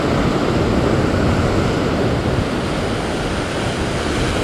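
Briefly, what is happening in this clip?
Rough sea surging and breaking over shoreline rocks in a steady, churning wash, with wind buffeting the microphone.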